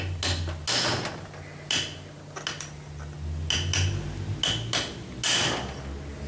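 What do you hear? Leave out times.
Hammer blows on a bare Fiat 1.7 diesel cylinder head: about a dozen sharp, irregularly spaced metallic knocks, some ringing briefly.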